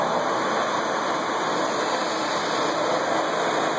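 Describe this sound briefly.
Milling machine with an Avantec cutter rough-milling a crankshaft half-shell: steady machining noise of spindle and cutting.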